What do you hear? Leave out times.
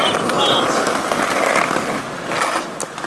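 Skateboard wheels rolling on a concrete sidewalk, a steady rolling rumble that slowly fades, with a few sharp clicks as the wheels cross pavement joints.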